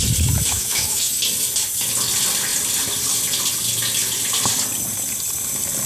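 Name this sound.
running water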